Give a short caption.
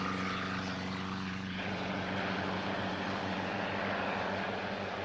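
A light propeller aircraft's piston engine and propeller running at high power as a steady drone.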